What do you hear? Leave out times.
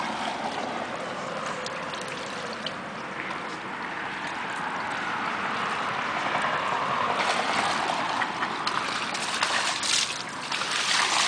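Ducks diving and thrashing in a water-filled stock tank: water splashing and sloshing.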